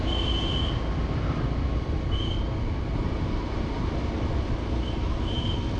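Motorcycle being ridden at a steady low speed: a continuous low rumble of engine and wind noise on the microphone. A few short high-pitched beeps sound over it.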